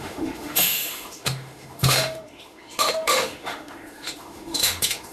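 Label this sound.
pressure cooker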